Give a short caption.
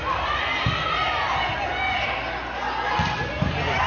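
Volleyball being hit and bouncing on a gym floor, several sharp hits through a rally, under continual shouting and cheering from players and spectators.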